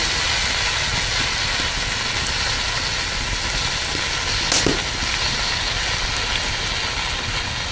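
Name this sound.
rooster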